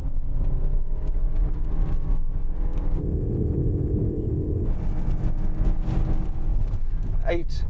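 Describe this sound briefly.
Lexus LM 350h's 2.5-litre four-cylinder hybrid engine under a full-throttle launch, heard inside the cabin: a lighter rev first.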